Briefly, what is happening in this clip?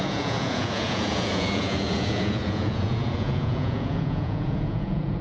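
Boeing 767 twin-engine jetliner at takeoff power, climbing out and passing directly overhead.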